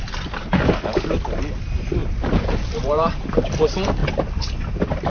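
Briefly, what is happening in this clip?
Wind buffeting the microphone over water lapping against the hull of a drifting inflatable boat, with occasional knocks against the boat.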